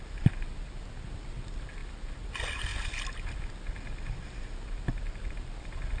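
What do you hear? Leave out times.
Small pike splashing at the water's surface in several short bursts as it is handled beside the angler's hand, over a low wind rumble on the microphone.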